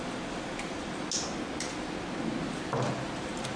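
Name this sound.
computer mouse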